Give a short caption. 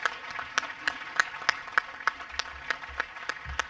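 Audience applauding, faint and spread out.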